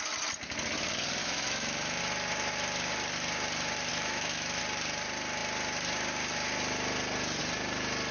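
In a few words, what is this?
log splitter engine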